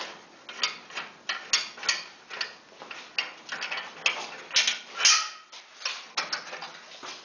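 Irregular metallic clicking and clacking from a plastering machine's ratchet and toothed-rack mast mechanism, with a few sharp clicks in the middle.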